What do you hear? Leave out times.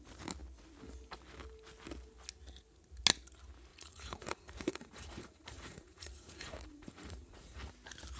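Pieces of a clay pot bitten and chewed close to a handheld microphone: irregular sharp crunches and gritty chewing.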